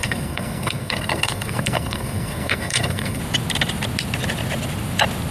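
Scattered light metallic clicks and taps from a hand tool and small hardware as a bracket's screws are tightened down. They come at irregular intervals, with one sharper click about three-quarters of the way through.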